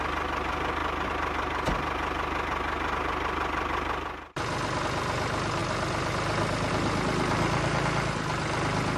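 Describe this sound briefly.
Small DC motor of a homemade toy tractor running steadily.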